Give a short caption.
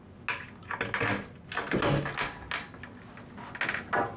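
Hinged wooden cover panel being swung open: a string of irregular knocks and clicks from the wood and its metal hardware.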